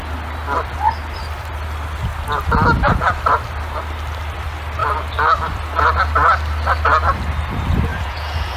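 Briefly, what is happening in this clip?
Canada geese honking in short runs of calls.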